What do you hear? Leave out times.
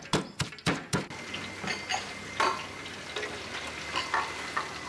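Pestle pounding chili, garlic and sugar in a stone mortar.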